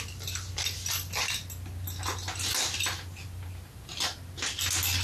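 Light rustling and small scattered clicks of costume jewelry being handled: a pair of earrings put down and the next pair picked up, with the sharpest click about two and a half seconds in.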